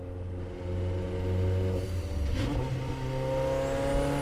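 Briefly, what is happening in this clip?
Pogea Racing ARES002, a tuned Abarth 500 with a 1.4-litre turbocharged four-cylinder, accelerating hard. It climbs in pitch through the gears several times, each run cut off by a gear change.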